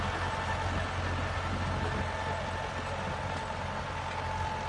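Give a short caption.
Tractor engine sound idling steadily.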